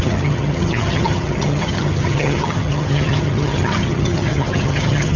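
Wet squishing and small sticky clicks of a bare hand kneading raw chicken pieces through a thick yogurt-and-spice marinade in a steel bowl, over a steady low hum. There is a soft bump near the end.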